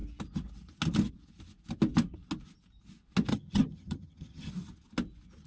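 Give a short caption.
Handling noise from an EcoFlow Wave portable air conditioner and its ribbed plastic exhaust hose: irregular knocks, thunks and rubbing as the unit is shifted on the wooden floor and the hose is worked onto its floor fitting.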